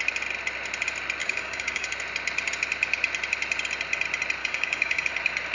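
Large two-stroke chainsaw, a Husqvarna 3120 with a 50-inch bar, running steadily with a rapid, even pulsing.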